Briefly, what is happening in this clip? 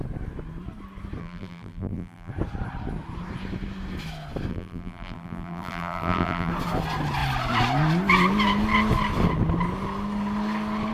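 Turbocharged BMW M44B20 four-cylinder engine of an E36 Compact drifting, revving up and falling back again and again as the tyres skid.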